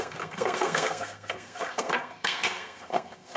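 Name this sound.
furniture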